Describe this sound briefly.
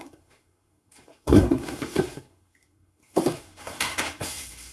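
Unpacking sounds: a cardboard box being opened, clear plastic wrapping crinkling and rustling, and knocks and clatter as the parts of a folding laptop table are handled, in irregular bursts with short quiet gaps.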